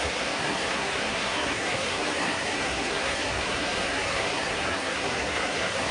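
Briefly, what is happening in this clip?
Steady rain falling, an even unbroken hiss with no separate drops or knocks standing out.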